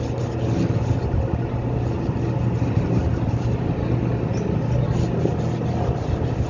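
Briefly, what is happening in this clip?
Emery cloth rubbed by hand in quick repeated strokes around the mouth of a steel hydraulic cylinder barrel, over a steady low hum.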